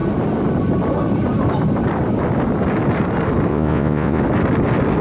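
EMU local train running, heard from on board: a steady rumble with wind buffeting the microphone, growing brighter and a little louder about two seconds in.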